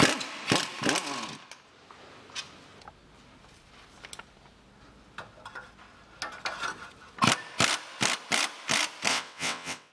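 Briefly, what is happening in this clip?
A ratchet wrench undoing engine-to-gearbox bolts.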